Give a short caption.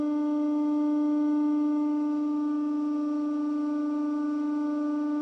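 Hydraulic press's pump running with a steady whine at one unchanging pitch as the ram slowly lowers the acrylic tool onto the grapes.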